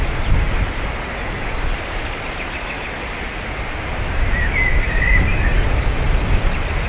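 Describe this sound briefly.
Wind rumbling on an outdoor nest-camera microphone.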